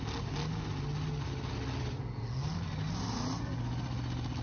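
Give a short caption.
Demolition derby cars' engines running loud and revving up and down as they manoeuvre and ram each other, with a few short knocks along the way.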